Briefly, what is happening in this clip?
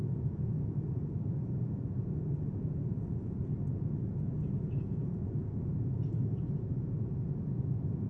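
Steady low rumble of a Boeing 787 airliner in flight, heard inside the cabin: engine and airflow noise.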